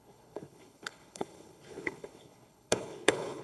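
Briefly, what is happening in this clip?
Wooden mallet driving a wooden pewa (butterfly inlay patch) into its recess across a crack in a wooden bowl: a few lighter knocks.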